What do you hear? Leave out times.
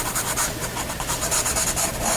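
9B graphite pencil scratching across sketchbook paper in short, quick strokes.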